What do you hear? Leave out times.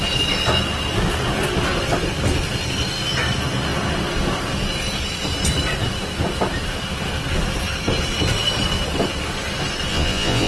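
Ikoma Cable funicular car running on its track, heard from inside the car: a steady low rumble, with brief high squeals that come and go and scattered knocks.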